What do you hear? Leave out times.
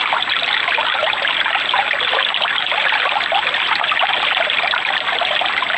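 Small stream trickling and babbling steadily, with a faint steady high whine underneath.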